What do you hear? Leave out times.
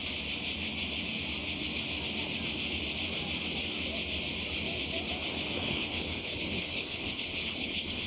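A chorus of cicadas buzzing, a dense high-pitched drone that holds steady without a break.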